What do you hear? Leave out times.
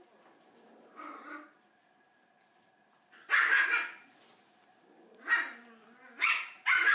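Miniature schnauzer puppy barking and yipping in repeated short bursts with quiet gaps between, and thin whining in between in the first part.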